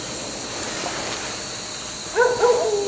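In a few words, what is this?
dog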